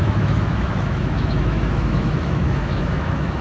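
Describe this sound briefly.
Steady low background rumble.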